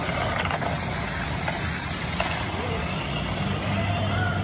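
Steady outdoor background noise, with a low motor hum coming in about three and a half seconds in.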